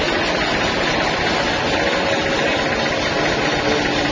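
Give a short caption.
Band sawmill machinery running steadily, a low drone under a high whine.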